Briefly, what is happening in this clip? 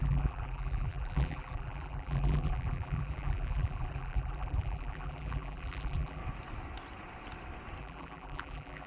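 Road noise of motor traffic heard from a bicycle.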